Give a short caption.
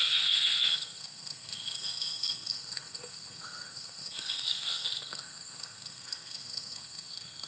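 Chorus of calling insects.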